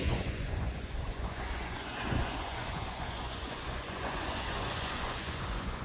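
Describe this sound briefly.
Small surf washing up onto a sandy beach, with wind rumbling on the microphone.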